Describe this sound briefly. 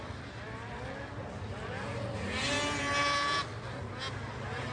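Racing snowmobiles' two-stroke engines revving up and down as the sleds race around the snocross track, several engine pitches gliding and overlapping.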